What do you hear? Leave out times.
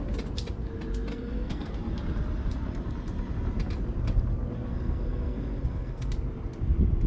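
Wind rumbling on the microphone along with the running noise of a mobility scooter rolling along a boardwalk.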